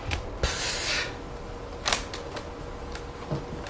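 Clear acrylic quilting rulers handled on a cutting mat: a few sharp clicks and taps, with a short sliding hiss about a second in as a long ruler is pushed across the mat, and another click near two seconds.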